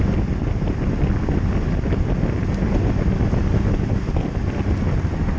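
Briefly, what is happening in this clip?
Loud tyre and road roar with wind buffeting on a Mazda MX-5 ND2's bumper-mounted camera, under which the car's four-cylinder engine drones at a steady pitch while cruising.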